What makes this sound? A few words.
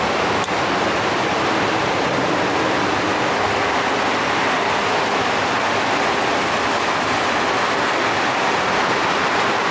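ambient noise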